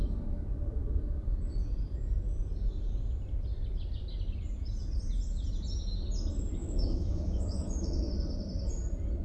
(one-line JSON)
{"title": "Goussainville, France - Dead city", "date": "2018-05-01 08:28:00", "description": "Simply think this could be our home. It would be only the right words I could use.\nGoussainville Vieux-Pays is the name of this village. It's nearly a dead city.\nDuring the year 1973, ADP (meaning Paris Airports) built the Roissy airport. Goussainville Vieux-Pays is exactly below the called '27L' take-off runway of the airport. The area is classified as an \"intense noise\" landscape. All the year 1973, ADP made proposals to buy the houses, double price compared to the normal price. Initially populated 1000 inhabitants, a large part of the village moved. On the same time, the 3 June 1973, the Tupolev plane Tu-144S CCCP-77102 crashed just near the old village, on the occasion of Bourget show, destroying a school. It made a large trauma.\nDuring the 1974 year, 700 inhabitants leaved. All houses were walled with blocks. But 300 inhabitants absolutely refused to leave. Actually, Goussainville Vieux-Pays is a strange landscape. Nothing moved during 44 years.", "latitude": "49.01", "longitude": "2.46", "altitude": "82", "timezone": "Europe/Paris"}